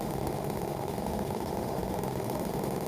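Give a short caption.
Two-stroke gas chainsaw engine idling steadily, the saw held off the wood and not cutting.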